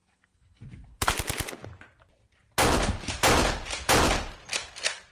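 Rapid automatic gunfire: a quick string of about six shots a little over a second in, then three long, loud bursts close together.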